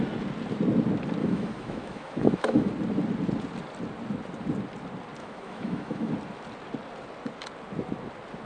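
Wind buffeting an outdoor microphone in irregular gusts, with a few faint clicks.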